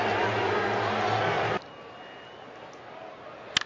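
Ballpark crowd noise with a low steady hum underneath, which cuts off abruptly less than two seconds in and gives way to a quieter stadium murmur. Near the end comes one sharp crack of a bat hitting a pitch.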